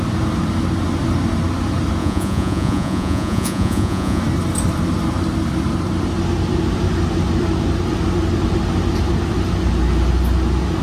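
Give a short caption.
Steady low rumble and hum of a Metrolink commuter train hauled by an EMD F59PH diesel locomotive, heard from on board.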